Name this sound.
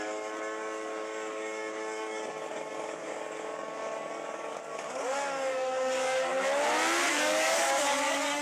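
motorcycle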